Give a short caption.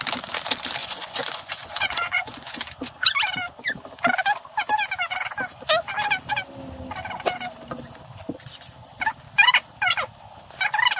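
Fast-forwarded soundtrack: voices sped up into quiet, high-pitched, chattering gabble that comes in short bursts with small gaps.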